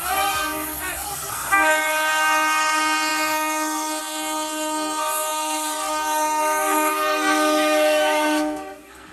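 Train horn sounding one long, steady blast of several notes together for about seven seconds, cutting off near the end, with people's voices just before it.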